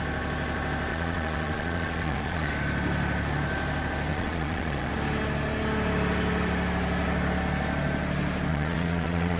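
John Deere compact loader tractor's engine running steadily, then picking up about five and a half seconds in as it takes the load of dragging a brush hog chained to its loader bucket.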